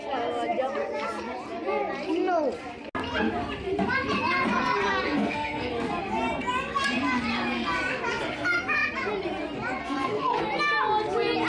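Many children's voices chattering and talking over one another, with no single clear speaker; the sound breaks off abruptly for an instant about two and a half seconds in, then carries on.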